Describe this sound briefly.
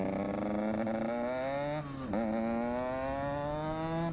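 Yamaha RX-King's single-cylinder two-stroke engine pulling hard under a rider, its pitch rising steadily.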